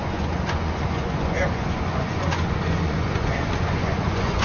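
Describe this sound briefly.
Cabin sound of a 2002 MCI D4000 coach under way: the Detroit Diesel Series 60 engine's steady low drone under road and tyre noise, with a few sharp clicks from the bodywork.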